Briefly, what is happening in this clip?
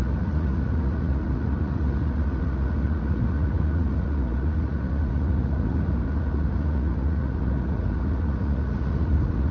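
Steady low rumble of tyre, road and engine noise inside a car's cabin while driving at an even speed, with a faint steady hum above it.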